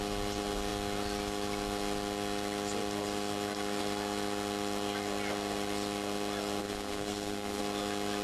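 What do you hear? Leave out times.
Steady electrical mains hum, a buzzing tone with many overtones that stays unchanged throughout.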